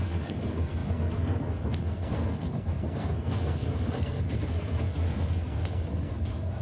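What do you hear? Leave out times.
Vintage PCC streetcar running along its track, heard through an open window: a steady low rumble with wheel-on-rail noise and scattered clicks.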